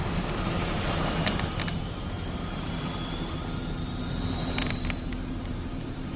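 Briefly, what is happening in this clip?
Engine of an amphibious Fiat car running as it speeds past on the water, over a steady rush of wind and water.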